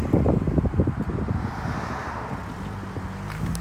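Wind buffeting the microphone, a low rumble that is strongest in the first couple of seconds and eases off toward the end.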